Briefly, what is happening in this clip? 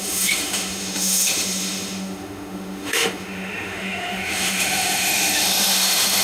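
Homemade 2x48-inch belt grinder on its variable-speed controller: some handling rustle.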